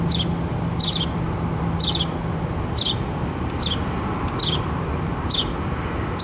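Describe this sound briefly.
House sparrow chirping.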